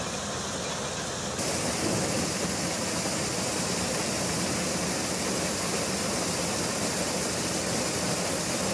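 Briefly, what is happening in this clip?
Tractor-powered maize sheller running steadily, a dense mechanical din of the engine and the threshing drum working through corn cobs.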